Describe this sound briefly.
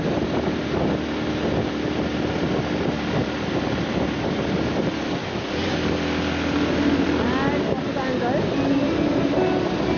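Wind rushing over a helmet-mounted microphone on a moving motorcycle, with the bike's engine and tyres running steadily beneath.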